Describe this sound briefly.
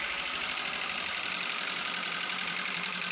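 Daihatsu Gran Max 1.3-litre four-cylinder engine idling steadily with a rough, harsh sound. The mechanic later traces the roughness to incorrect valve clearance.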